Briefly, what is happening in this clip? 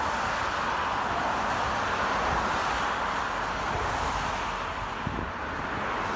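Road traffic.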